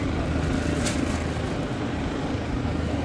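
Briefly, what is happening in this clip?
Extra 300 aerobatic plane's piston engine and propeller running at low power as it rolls along the runway: a steady drone with a low hum.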